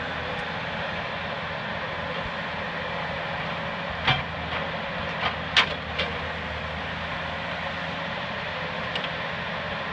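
Knuckleboom log loader's diesel engine running steadily while its grapple sets logs onto a log truck's trailer. Several sharp knocks come as logs clunk into place, the loudest about four and five and a half seconds in, with another near the end.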